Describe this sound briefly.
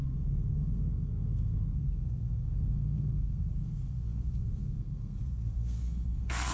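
A steady low rumble.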